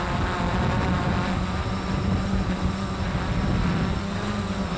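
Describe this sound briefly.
Multirotor drone's electric motors and propellers buzzing steadily, heard from the camera on the craft.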